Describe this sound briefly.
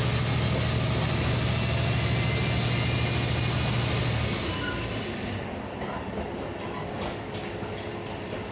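Diesel engine of a KiHa 11 railcar, heard inside the car, running under throttle as the train pulls away.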